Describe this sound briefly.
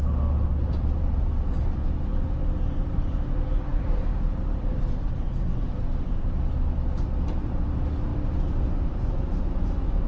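Cabin noise of a moving Nishi Tokyo route bus: a steady low engine drone with road noise and a few faint rattles.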